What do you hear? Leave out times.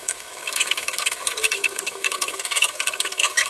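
Diced onions frying in oil in a skillet, softening, with a steady scatter of small crackles and pops, and a wooden spatula stirring and scraping them around the pan.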